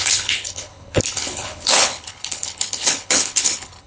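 Plastic wrapper being peeled and unwound from a plastic toy ball, crinkling and crackling in irregular bursts, loudest about two seconds in.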